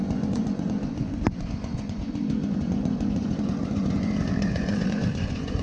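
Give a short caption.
Gasoline chainsaw running steadily.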